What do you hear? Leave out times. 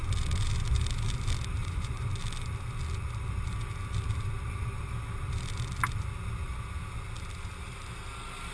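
A car driving on a town road, heard as a steady low rumble of road noise and wind on the microphone.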